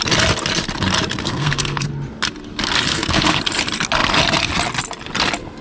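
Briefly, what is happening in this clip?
Small plastic toys and loose parts clattering and rattling as a hand rummages through a pile of them.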